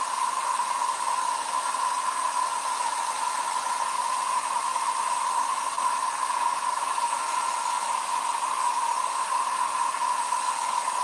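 Hand-held blow dryer running steadily, a rush of air with a steady whine, drying freshly applied chalk paste on a silk-screen transfer.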